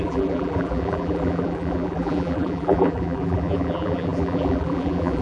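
Railway station platform ambience: a steady rumble from a train standing at the platform, with distant voices and a brief sharp sound about two and a half seconds in.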